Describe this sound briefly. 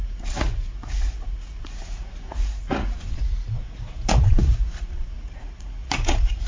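Cardboard packaging and plastic wrap torn and pulled open by hand, in short scratchy rips, with a few sharp knocks as the card boxes are handled and set down.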